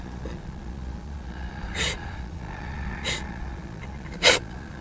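A person's sharp breaths, three in a row about a second and a quarter apart, the last the loudest, over a low steady hum.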